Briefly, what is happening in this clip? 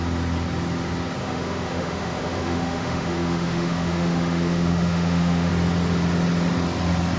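Small single-engine propeller plane's piston engine at full power for takeoff and climb-out, heard from inside the cabin as a loud, steady low drone.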